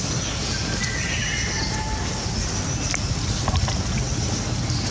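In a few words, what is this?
monkey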